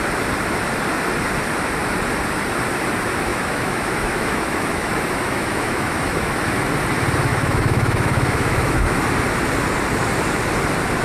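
Flooded river rushing and churning through white-water rapids, a steady noisy roar of water. A louder low rumble swells around seven to eight seconds in.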